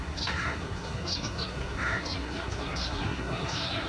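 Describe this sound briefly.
Small birds chirping in many short, quick calls throughout, over a faint steady low hum.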